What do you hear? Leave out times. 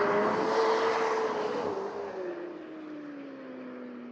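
McLaren 765LT's twin-turbo V8 on a race track, revving up under acceleration and falling away on each lift or downshift, over and over.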